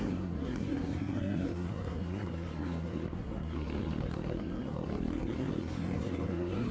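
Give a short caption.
Kawasaki KLX 125 dirt bike's single-cylinder four-stroke engine heard from on board while riding a trail, its pitch climbing and dropping again and again as the throttle opens and closes and it shifts gears.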